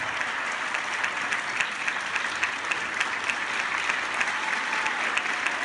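Audience applauding: a dense, steady patter of many hands clapping, with a short whoop about five seconds in.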